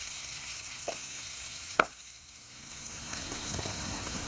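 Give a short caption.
Pieces of rainbow trout frying in hot oil in a frying pan, sizzling steadily. There are two short clicks.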